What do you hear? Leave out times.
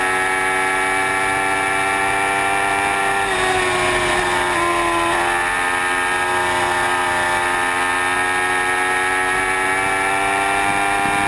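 Yamaha R1's inline-four engine held at high revs at very high road speed, a steady whine over wind rush.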